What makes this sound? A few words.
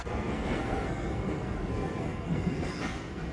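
subway train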